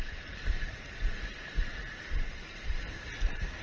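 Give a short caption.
Floodwater rushing over rocks past a dam, a steady hiss of raging water.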